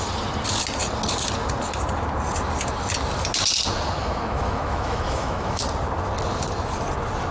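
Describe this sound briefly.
Cordless drill with a twist bit boring a hole into a stick: a few short blips of the trigger.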